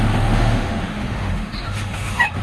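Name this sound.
dump truck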